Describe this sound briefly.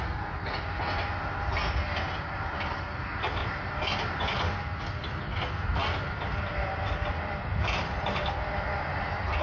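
Silage-harvesting machinery running: a steady low engine drone from tractors and a self-propelled forage harvester, with irregular sharp clicks and rattles over it.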